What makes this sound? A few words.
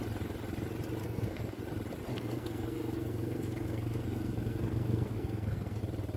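quad bike engine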